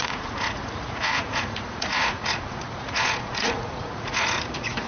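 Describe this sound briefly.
Bicycle chain clinking and rattling in a run of short, irregular bursts through the Shimano Deore rear derailleur and cassette as it is fitted.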